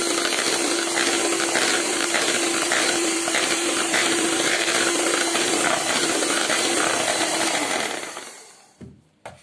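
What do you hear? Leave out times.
Electric hand mixer running steadily with a hum, its twin beaters whipping cream in a plastic bowl.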